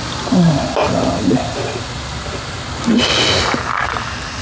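Carbonated soft drink poured from an aluminium can into a glass, with a sharp click about a second in and a short fizzing hiss a little after three seconds.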